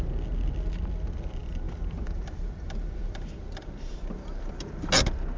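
A car driving, heard from inside the cabin: a steady low engine and road rumble with small clicks and rattles. There is one short, loud thump about four and a half seconds in.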